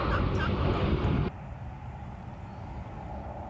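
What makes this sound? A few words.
turkey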